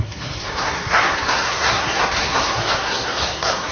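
Congregation clapping: a patter of many hand claps that builds about a second in and fades away near the end.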